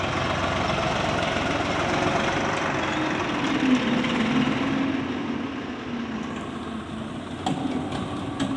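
Eicher 551 tractor's diesel engine running steadily, its note wavering and rising a little through the middle. A single sharp knock near the end.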